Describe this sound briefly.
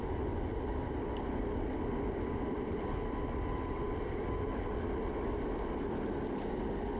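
Backfire Zealot electric skateboard's motor whining, its pitch drifting slowly up and down with speed, over a steady rumble.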